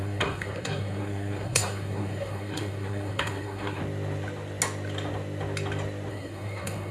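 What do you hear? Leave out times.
Candy Grand'O Vita washing machine tumbling a wash load: the drum motor hums steadily while scattered clicks and knocks come from the laundry turning in the drum.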